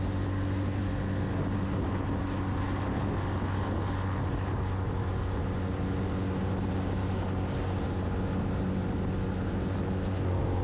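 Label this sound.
boat engine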